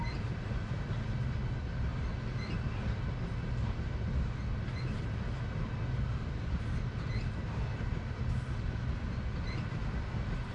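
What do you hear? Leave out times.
Freight train tank cars rolling past: a steady low rumble of steel wheels on rail.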